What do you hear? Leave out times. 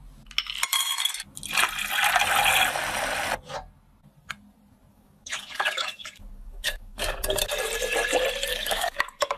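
Lemon juice and drink being poured and splashing into glass, with ice cubes clinking against the glass.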